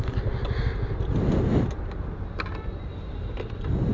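Street traffic and a scooter being parked: a steady motor rumble, two louder passing surges about one and a half seconds in and near the end, and a few sharp clicks in between.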